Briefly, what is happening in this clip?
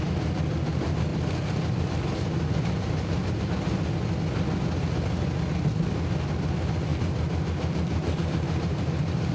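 Cabin noise inside a Belkommunmash AKSM-84300M low-floor tram running along the line: a loud, steady low rumble with no change in pitch.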